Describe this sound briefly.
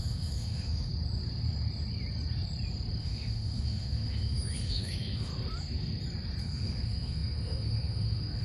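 Insects trilling in one continuous high note over a steady low rumble, with a few faint bird chirps.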